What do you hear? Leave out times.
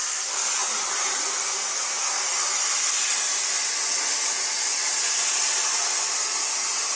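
Stepper motors of a CNC plasma table whine, rising and falling in pitch, as the torch moves into place.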